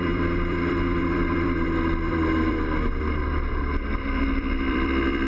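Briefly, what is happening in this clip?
Yamaha DT50M's 50 cc two-stroke single-cylinder engine running at cruising speed on the move.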